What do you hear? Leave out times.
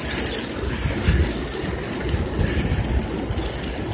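Wind buffeting the microphone of a camera riding along on a bicycle.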